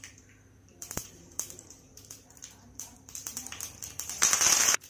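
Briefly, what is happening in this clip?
Hot oil crackling in a frying pan, with scattered sharp pops of mustard seeds and urad dal spluttering.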